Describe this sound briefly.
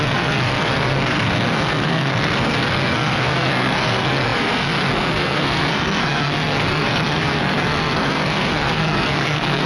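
Multiplex FunJet Ultra model jet's motor and pusher propeller heard from its onboard camera in flight, with heavy wind rush over the airframe.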